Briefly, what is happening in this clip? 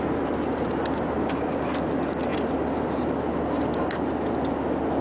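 Steady in-flight cabin noise of a Boeing 737-700 airliner. Scattered light clicks and crinkles come from a plastic-wrapped headphone packet being handled close to the microphone.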